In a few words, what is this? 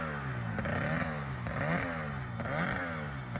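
outboard motor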